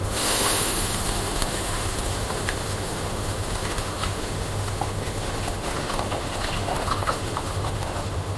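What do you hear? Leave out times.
Liquid stock poured from a carton into a pot of stew.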